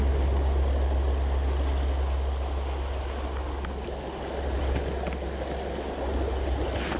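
Fast river water rushing over a shallow, broken riffle: a steady rushing noise with a low rumble underneath, and a few faint clicks partway through.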